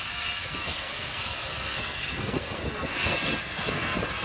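Jet airliner's engines at takeoff thrust during the takeoff roll, the plane past 120 knots: a steady high whine over a low rumble that grows louder and rougher about halfway through.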